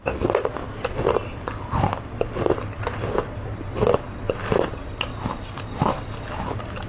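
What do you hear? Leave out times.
Terracotta clay pot (matka) being bitten and chewed close to a clip-on microphone.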